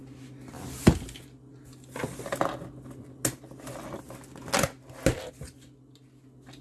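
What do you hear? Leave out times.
A knife slitting the packing tape on a cardboard carton, with a scatter of sharp clicks and knocks as the box is handled.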